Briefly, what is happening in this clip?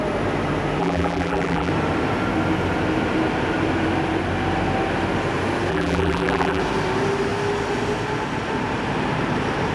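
Steady rumble of an underground transit station, with the motor whine of buses moving through the tunnel gliding slowly up and down in pitch.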